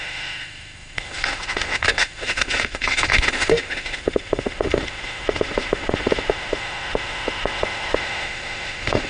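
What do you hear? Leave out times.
Steady muffled running noise of a 1962 Triumph Herald 1200 on the move, heard from inside the car, with many irregular clicks and knocks over it.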